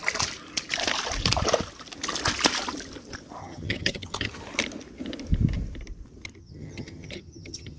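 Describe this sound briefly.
A hooked crappie splashing and thrashing at the water's surface as it is played in and lifted out.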